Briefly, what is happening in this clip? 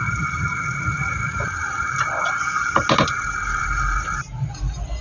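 A ladle moving through a pot of hot soup.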